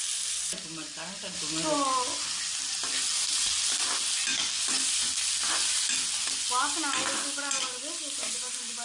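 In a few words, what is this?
frying food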